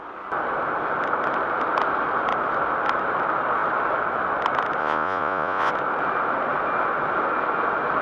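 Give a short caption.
Steady road and wind noise of a car cruising on a highway at about 100 km/h, heard from inside the cabin, with scattered light ticks and rattles.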